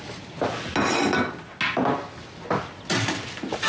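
Dishes and cutlery being set down on a table: a series of separate clinks and knocks, the loudest about a second in.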